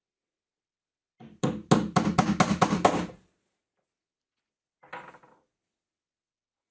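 Quick series of about eight sharp hammer taps, about four a second, on a steel bolt head, driving a hex nut into a plywood disc on a wooden bench; a single softer knock follows a couple of seconds later.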